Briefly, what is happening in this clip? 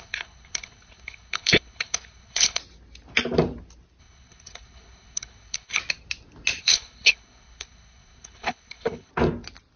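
Small metal parts of a Ford flathead distributor (shaft, advance weights and plate) clicking and clinking as they are handled and pulled apart on a metal workbench. The ticks and light knocks come irregularly.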